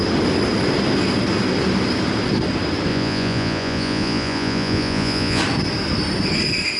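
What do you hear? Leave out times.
ЭП2Д electric multiple unit rolling in and braking to a stop.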